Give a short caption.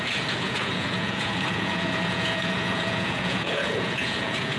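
Steady low hum and hiss of a street food stall's equipment and street traffic, with a few light clicks and clinks.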